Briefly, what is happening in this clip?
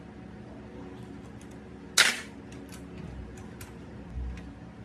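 Sharp clicks and knocks of tools or engine parts being handled.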